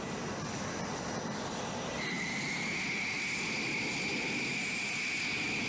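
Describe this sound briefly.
F-16 fighter jet engines running at idle and taxi: a steady rushing roar with a high, piercing whine on top.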